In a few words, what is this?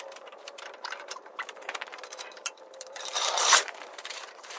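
hand tools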